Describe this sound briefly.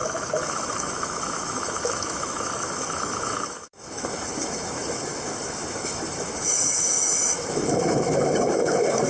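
A scuba diver breathing underwater, heard through the camera housing: short hisses from the regulator on each inhale alternate with longer rumbling gushes of exhaled bubbles, over several breaths, with fainter steady hiss before and after.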